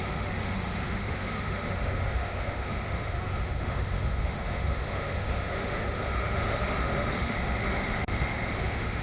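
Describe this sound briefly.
Motorcycle riding at a steady cruising speed: the engine runs evenly under a constant rush of wind noise.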